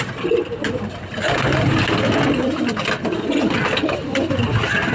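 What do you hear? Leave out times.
A loft full of racing pigeons cooing together, with scattered sharp clicks throughout.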